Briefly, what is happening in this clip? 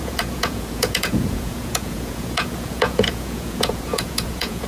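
Mooer GE200 multi-effects pedal's value knob and controls clicking as they are turned and pressed.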